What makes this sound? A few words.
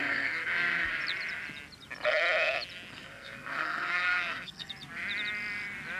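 sheep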